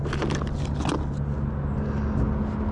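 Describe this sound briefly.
Hard plastic lure box clicking and rattling as it is handled.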